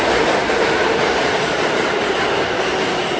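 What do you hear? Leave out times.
R160 subway train entering the station and slowing. Its motors give a whine that falls in pitch.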